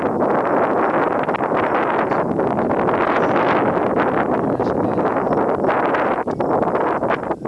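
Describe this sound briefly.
Wind blowing across the camera's microphone.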